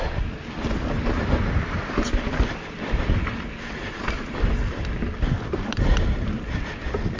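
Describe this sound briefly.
Mountain bike ridden down rough, rocky singletrack: tyres on dirt and rock, with the bike rattling and knocking irregularly over the bumps.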